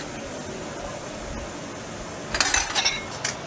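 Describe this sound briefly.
Metal ladles and a wire strainer basket clinking and knocking against steel pots and pans, over a steady sizzling hiss.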